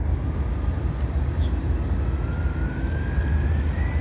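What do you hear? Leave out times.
Steady low rumble.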